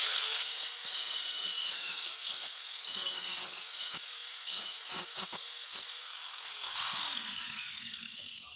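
Handheld angle grinder spinning up with a rising whine and grinding a small metal disc, a rough rasping sound over its steady high whine. About two-thirds of the way through it is switched off and winds down with a falling whine.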